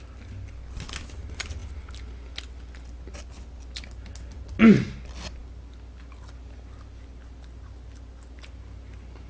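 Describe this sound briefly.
Close-miked chewing of a McDonald's burger: scattered wet mouth smacks and clicks.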